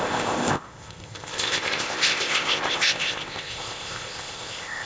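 Muddy water rushing through a narrow concrete-edged channel, cutting off abruptly about half a second in. Then, much quieter, faint crunching footsteps on a dirt path with light rustling.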